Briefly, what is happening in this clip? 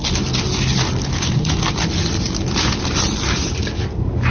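Plastic sleeve crinkling and rustling as a tablet is slid out of it and handled over an open cardboard box.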